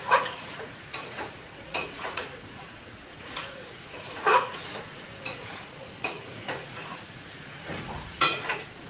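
Metal spatula scraping and knocking against a metal kadai as a thick, dry banana-flower curry is stirred, with strokes about once a second at an uneven pace. A faint sizzle runs underneath from the pan on the gas flame.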